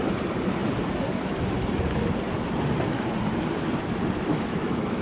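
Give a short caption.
Steady rushing of flood water, an even noise with no breaks.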